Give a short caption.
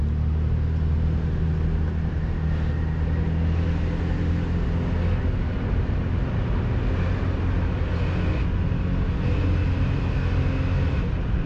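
Road traffic.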